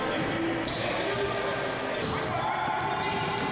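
A basketball bouncing on a hardwood gym floor during play, with players' voices over it, echoing in a large hall.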